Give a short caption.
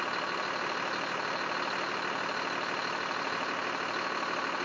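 Diesel engine of a 2006 Sterling L8500 dump truck running steadily while its hydraulic hoist tips the dump body up, with a steady high whine over the engine.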